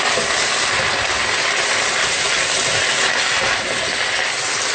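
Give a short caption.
Freshly washed spinach leaves sizzling steadily in hot oil in an enamel wok as they are turned over with a wooden spatula.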